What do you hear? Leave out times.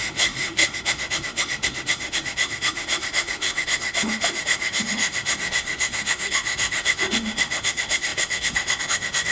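Hacksaw cutting through a hardwood board held in a bench vise: fast, even back-and-forth strokes.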